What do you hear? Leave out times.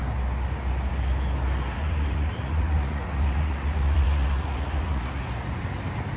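Steady hiss of traffic on wet roads.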